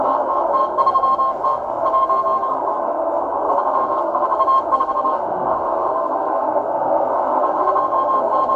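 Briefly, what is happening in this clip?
Morse code from the Russian M12 number station on a Tecsun H-501X shortwave receiver in upper sideband: a single mid-pitched beep keyed on and off in dots and dashes, sending random letters and numbers, over a steady bed of shortwave static hiss.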